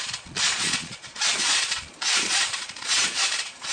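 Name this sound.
water beads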